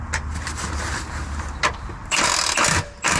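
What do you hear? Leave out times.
Metal clinks and clatter of hand tools and sockets working under a car.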